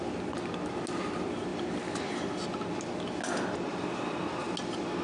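Hand wire strippers snipping and clipping automotive wiring: a few short, sharp snips, with one loud snap about three seconds in and another about four and a half seconds in, over a steady low hum.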